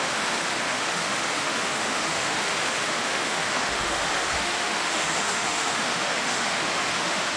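Forest creek running over stones: a steady, even rush of water.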